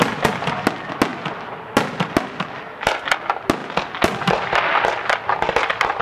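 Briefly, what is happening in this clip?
Aerial fireworks display going off as a continuous barrage.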